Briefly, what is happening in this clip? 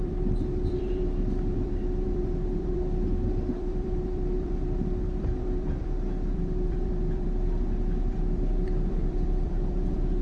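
Canal boat's engine running steadily: a constant low rumble with an unchanging droning tone on top.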